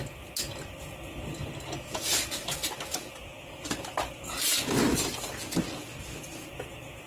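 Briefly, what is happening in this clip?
Scattered metal clinks and knocks of hand tools working on a sway bar end link nut.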